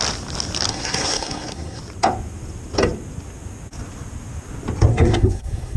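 Handling sounds at an old Citroen DS: a plastic cover rustling, then two sharp metal clicks, one with a short squeak, as the bonnet is raised, and a heavier thump a little past halfway.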